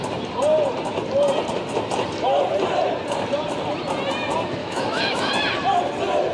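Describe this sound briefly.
Football stadium sound on a match broadcast: short shouted calls from players on the pitch over a steady background murmur.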